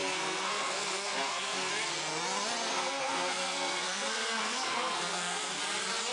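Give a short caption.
Several 1/5-scale 4WD remote-control race trucks' small two-stroke petrol engines, revving hard and easing off in turn so that their overlapping pitches keep rising and falling.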